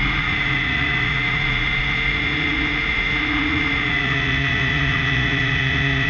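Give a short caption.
Electric motor and propeller of a Multiplex FunCub radio-controlled model plane, heard from a wing-mounted camera at high throttle through takeoff and climb.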